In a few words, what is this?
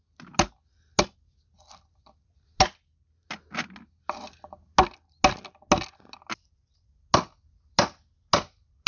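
food preparation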